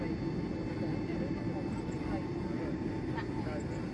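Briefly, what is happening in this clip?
Steady cabin roar of a jet airliner descending on approach with flaps extended, heard from inside the cabin at a window seat, with a few faint, steady high whining tones over it.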